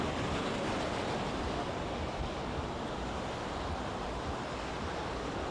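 Small waves washing onto a sandy beach in a steady hiss, with wind noise rumbling on the microphone.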